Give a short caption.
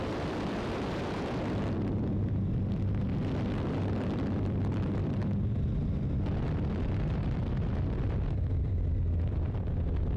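Aerobatic biplane's engine and propeller heard from an on-board camera, with heavy wind rush on the microphone.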